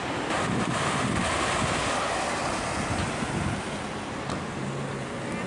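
Outdoor traffic ambience, a steady hiss, with gusts of wind buffeting the microphone about half a second in.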